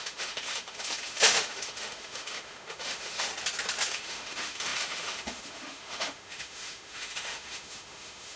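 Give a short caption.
Clear plastic bag crinkling and tearing as foam model-aircraft wing parts are worked out of it, with a few sharp crackling snaps.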